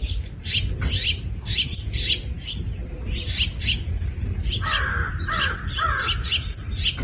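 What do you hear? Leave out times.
Wild songbirds chirping and calling in many short, quick, overlapping notes, with a steady high-pitched background tone.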